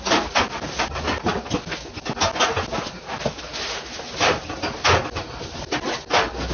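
Cotton fabric rustling and swishing in irregular strokes as a large body pillow is worked into its pillowcase, with a few soft thumps near the end.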